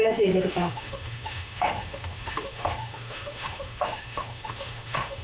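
A slotted spatula scraping and knocking against a nonstick wok as fried rice is stirred and tossed, with a light sizzle under it. The sharp scrapes come roughly once a second.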